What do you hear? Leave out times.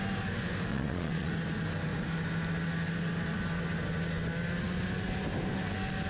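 1975 Arctic Cat Panther 440 snowmobile's two-stroke engine running at a steady cruising speed under way, heard from on the machine.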